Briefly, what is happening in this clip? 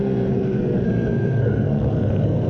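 Junior supermoto motorcycle engines at close range from on board the bike.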